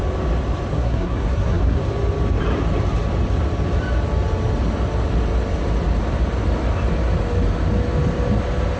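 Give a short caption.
Inside a JR 123 series single-car electric train pulling away: a steady running rumble with a motor whine that rises slowly in pitch as the train gathers speed.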